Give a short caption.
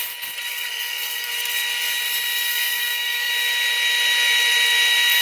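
Bandsaw running and cutting through thick wood: a steady high whine from the saw with the hiss of the blade in the wood.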